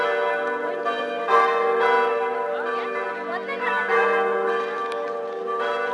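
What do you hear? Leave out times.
Church bells pealing, struck in a quick, steady run of overlapping strokes.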